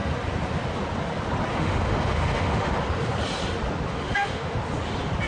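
Busy street traffic ambience: a steady wash of passing vehicles, with one short car horn toot about four seconds in, the loudest sound.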